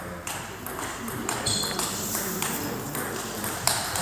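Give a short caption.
Table tennis balls being played at the tables: a run of light, sharp, irregularly spaced clicks as the ball strikes bats and table, over the chatter of spectators.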